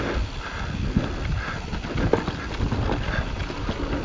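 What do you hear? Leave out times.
Electric mountain bike ridden fast down a rooty dirt forest trail: tyres rolling and skidding over dirt, with the bike knocking and rattling over roots and bumps. A low rumble of wind buffets the microphone throughout.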